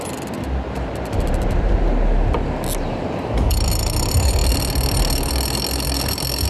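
Big-game fishing reel ratcheting as a shark runs with the bait and pulls line off the reel. It clicks at first, and from about three and a half seconds in it becomes a steady high whine as line pays out faster. Low wind or surf noise lies under it.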